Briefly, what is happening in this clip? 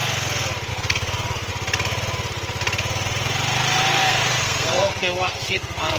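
A Yamaha Mio scooter's small single-cylinder four-stroke engine runs steadily just after its carburetor has been reassembled, now without fuel leaking from the overflow hose.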